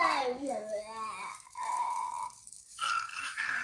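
Toddler's high-pitched wordless babbling vocalisations, gliding up and down, with one held high note in the middle.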